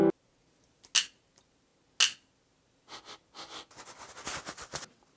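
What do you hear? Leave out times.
A GFCI outlet being handled and put back together: a few sharp clicks.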